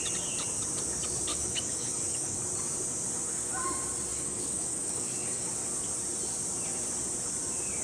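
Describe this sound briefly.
A steady, high-pitched insect chorus runs throughout. Over it come intermittent high squealing cries from a baby monkey.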